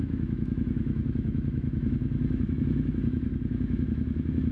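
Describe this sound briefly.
Triumph Scrambler 900's parallel-twin engine running at low speed and idling, with the sound echoing in an underground concrete car park.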